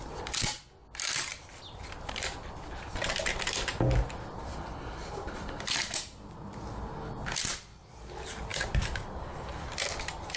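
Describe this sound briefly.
A Remington 870 12-gauge pump shotgun being unloaded one shell at a time.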